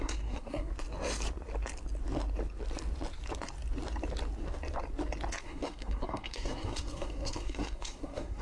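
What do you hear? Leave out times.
Crisp crunching and chewing of battered fried food in sauce, with many irregular crunches as bites are taken and chewed.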